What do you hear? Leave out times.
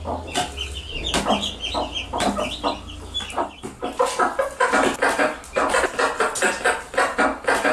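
Mother hens clucking over food while their chicks peep in short high calls.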